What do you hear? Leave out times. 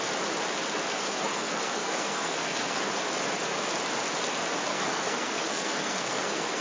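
Steady rain: an even, unbroken hiss that stays at the same level throughout.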